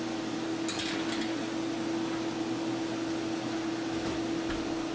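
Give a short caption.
Steady fan hum with a low drone, the kind of mechanical noise a kitchen fan makes.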